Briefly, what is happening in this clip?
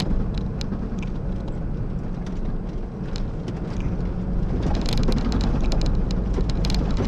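Heavy truck running on the road, heard from inside its cab: a steady low engine drone with road noise and sharp rattles and clicks from the cab.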